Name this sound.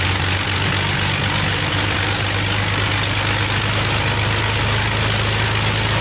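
aircraft engine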